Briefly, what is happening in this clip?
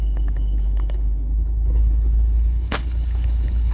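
A car driving slowly, heard from inside the cabin: a steady low rumble of engine and road noise.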